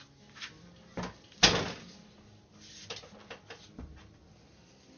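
Sharp metal knocks as a wheel bearing is driven out of a motorcycle's rear hub: one hit about a second in and a louder, ringing one just after, then a few lighter taps.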